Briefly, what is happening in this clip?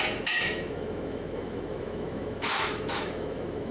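MZ75 pneumatic power hammer striking red-hot 1144 carbon steel through its dies and a hand-held top tool, with sharp metal-on-metal blows.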